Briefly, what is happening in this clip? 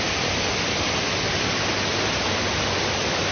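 Waterfall pouring into a rocky pool: a steady, unbroken rush of water.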